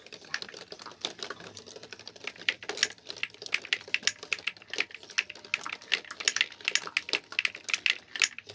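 Glass marbles rolling down a homemade wooden marble run, knocking against the wooden deflector slats and each other in a quick, irregular stream of clicks.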